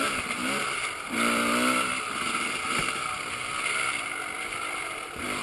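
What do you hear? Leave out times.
Off-road dirt bike engine running and rising and falling with the throttle along a trail, muffled through a GoPro's waterproof case.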